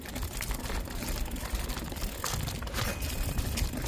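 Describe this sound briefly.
Mountain bike rolling fast down a dirt trail: the tyres crunch over dry leaves and loose soil.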